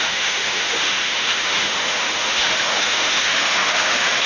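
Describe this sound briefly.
Steady rush of a shallow jungle stream, with boots splashing and stepping through the water and many short knocks.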